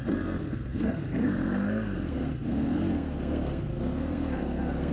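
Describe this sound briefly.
Dirt bike engine revving hard, its pitch rising and falling again and again as the throttle opens and closes.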